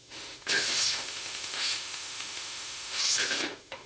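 Steam hissing from a luthier's steam generator and hose, the steam used to soften the glue in a guitar's neck joint. The hiss starts about half a second in, runs steadily, swells near the end and cuts off just before the end.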